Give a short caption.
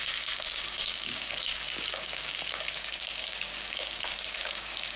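Chicken pieces frying in butter and oil in a cocotte over fairly high heat, sizzling with a steady crackle of many small spits and pops as they brown.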